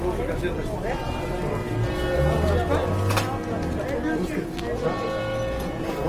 L'Aigle, France - Marché de l'Aigle
Ambiance du marché de l'Aigle avec cloches de l'église. Enregistré avec un Zoom H6 et une paire de Neumann KM140
11 February 2014, 10:59